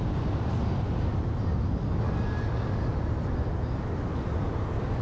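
Steady wind rumbling on the microphone during a beach walk, with ocean surf washing behind it.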